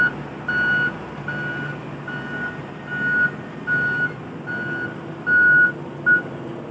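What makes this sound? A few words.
reversing alarm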